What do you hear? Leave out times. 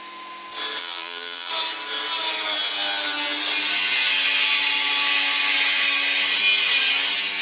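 Dremel rotary tool with a cut-off disc running at high speed and cutting thin sheet steel: a steady high whine under a harsh grinding hiss while the disc bites.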